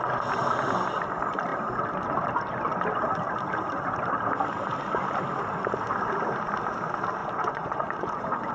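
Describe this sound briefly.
Underwater ambience picked up through a camera housing on a reef.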